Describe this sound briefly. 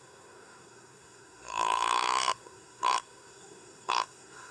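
Deer grunt call blown by mouth.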